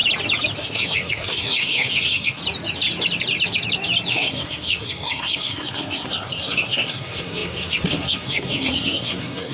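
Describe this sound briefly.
A flock of young chickens cheeping nonstop in a dense, high-pitched chorus while they feed.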